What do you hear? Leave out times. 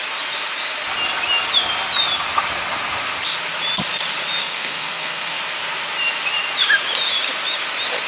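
Steady outdoor background hiss with small birds chirping now and then.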